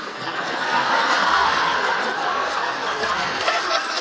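An audience laughing together, swelling about half a second in and tapering off near the end.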